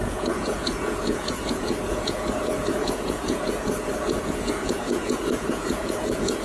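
Coloured pencil scratching short, quick strokes across drawing paper, making faint, rhythmic ticks about four or five a second that grow a little more distinct in the second half.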